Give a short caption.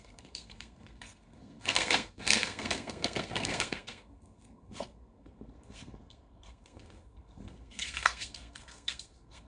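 Small toy dogs moving about on a laminate floor, their claws clicking and tapping irregularly.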